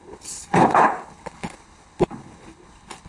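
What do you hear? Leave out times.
Dry long-grain white rice poured from a measuring cup into a sock stretched over a cup.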